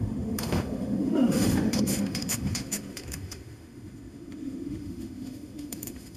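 Metal hand tools clinking and rattling as a ratchet and socket extension are handled over the coil packs for spark-plug removal. There is one sharp click about half a second in, a quick run of irregular clinks soon after, and a couple more near the end.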